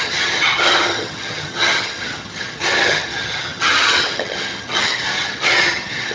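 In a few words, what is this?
breathing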